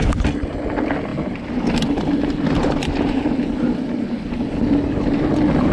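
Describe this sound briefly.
Mountain bike rolling fast down a dirt singletrack: knobby tyres on packed dirt with a steady hum, sharp rattles and clacks from the bike over roots and bumps, and wind rumbling on the microphone.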